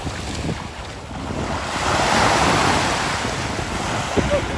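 Small waves washing up onto a beach, one surge swelling in about two seconds in and easing off, with wind buffeting the microphone.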